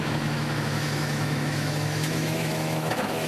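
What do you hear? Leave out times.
Nissan Gazelle's turbocharged CA20DET four-cylinder, heard from inside the cabin at racing speed.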